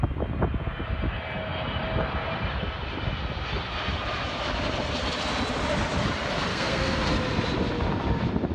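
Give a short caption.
Boeing 777-300ER's GE90-115B turbofans on landing approach passing close overhead.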